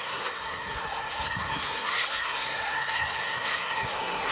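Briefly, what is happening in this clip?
Several electric RC racing boats of the ECO Expert class running at speed.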